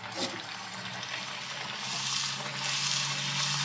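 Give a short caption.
A small semolina puri frying in a pan of hot oil.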